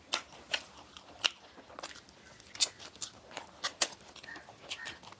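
Close-up chewing and biting of soft cream-filled donuts: irregular short mouth clicks and smacks, a few each second.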